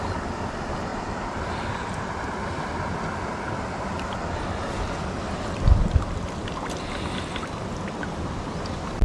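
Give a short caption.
Shallow river water running over stones, with a few small knocks and splashes.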